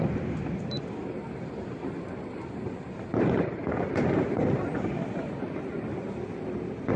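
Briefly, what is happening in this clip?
Fireworks bursting in the distance.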